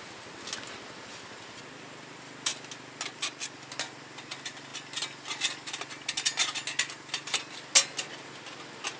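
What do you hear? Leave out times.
Metal panels of a folding Fire Maple wood-burning camp stove clinking and clacking as they are handled, unfolded and slotted together.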